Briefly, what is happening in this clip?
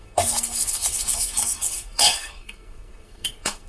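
A metal spoon scraping and clinking against a stainless steel mixing bowl.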